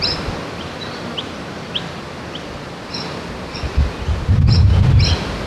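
Small birds chirping, with short quick rising chirps repeated every half second or so over a faint outdoor background. About four seconds in, a low rumble comes and goes and is the loudest sound.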